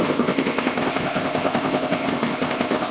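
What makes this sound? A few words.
dent repair tapping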